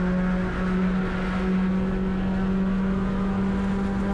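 Race car engine running under throttle at an almost steady pitch, with a haze of wind and tyre noise underneath.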